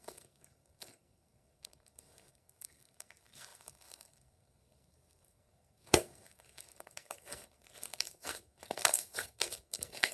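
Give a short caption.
Glossy slime mixed with clay and glitter being stretched, folded and pressed by hand, giving irregular sticky crackles and sharp popping clicks as trapped air breaks out.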